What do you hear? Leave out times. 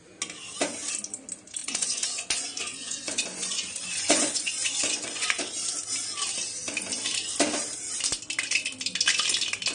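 Hot cooking oil crackling and spitting in an aluminium kadai, with a metal spatula knocking and scraping against the pan.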